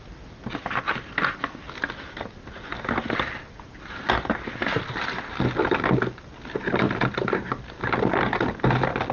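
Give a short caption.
Paper and plastic craft supplies being handled and rummaged through on a desk.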